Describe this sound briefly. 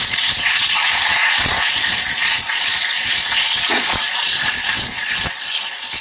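Tadka sizzling: mustard seeds, dried red chillies and curry leaves spluttering in hot cooking oil in a saucepan.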